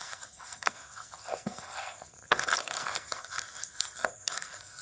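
Clear plastic bag crinkling and cardboard box flaps rustling as a phone is handled out of its packaging. The crinkling grows denser and louder about halfway through.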